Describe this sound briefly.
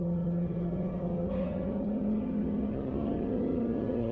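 Honda Civic Type R EP3's 2.0-litre four-cylinder engine heard from inside the cabin under hard acceleration.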